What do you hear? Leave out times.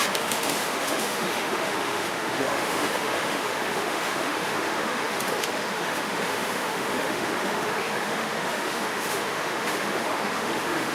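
Steady rushing of a shallow river, with a few sharp clicks scattered through it.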